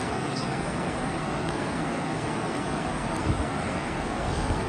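Steady rush of a shallow, rocky river flowing over stones, with a brief high chirp about half a second in.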